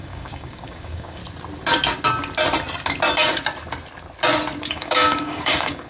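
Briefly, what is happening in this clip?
Bread pakora sizzling in hot oil in a steel pot, with a steel slotted spoon clinking and scraping against the pot as it turns the pakora.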